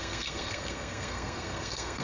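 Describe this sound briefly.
A person eating sauced chicken wings: biting into the meat, with wet chewing and smacking.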